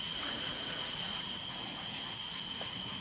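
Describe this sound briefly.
A steady chorus of insects, two unbroken high-pitched tones, with a few faint clicks and rustles from handling bait and gear.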